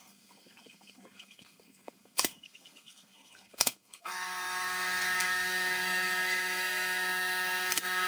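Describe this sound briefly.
Pneumatic nail gun firing brads into pine framing strips.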